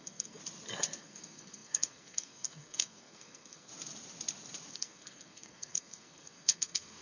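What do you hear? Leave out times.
Small wood fire crackling with irregular sharp pops, alongside a person chewing roasted rabbit meat.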